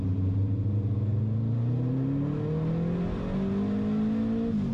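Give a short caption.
Renault 5 Turbo 2's mid-mounted turbocharged four-cylinder race engine heard from inside the cabin under racing load.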